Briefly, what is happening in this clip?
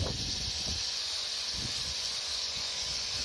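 A big two-stroke chainsaw on an Alaskan chainsaw mill ripping lengthwise through a large ash log, running loud and steady at full throttle under load, its engine pitch wavering a little as the cut goes on.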